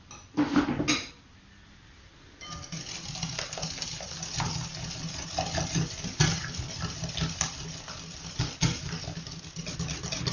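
Wire whisk beating eggs, sugar and oil in a glass bowl: a fast, continuous clatter of the metal wires against the bowl that starts about two and a half seconds in, after a few short knocks.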